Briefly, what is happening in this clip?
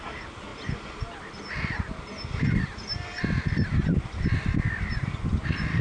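Birds call again and again in short repeated calls.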